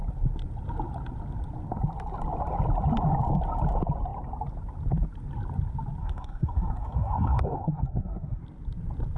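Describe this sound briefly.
Muffled underwater sound of moving water picked up by a submerged camera.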